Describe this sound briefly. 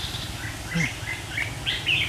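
Red-whiskered bulbuls singing, a steady run of short, quick warbled phrases, over a steady low hum.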